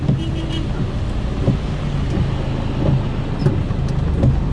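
Car driving on a rain-soaked road, heard from inside the cabin: a steady low engine hum under an even hiss of tyres on wet tarmac and rain. A brief steady tone sounds near the start.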